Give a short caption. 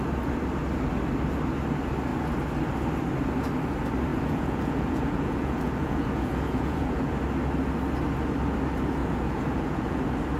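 Steady cabin noise of an Airbus A320 in flight: an even low rush of engines and airflow with a constant hum underneath, holding level throughout.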